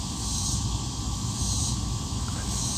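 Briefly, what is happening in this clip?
A chorus of insects.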